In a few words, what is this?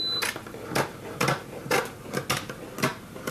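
scissors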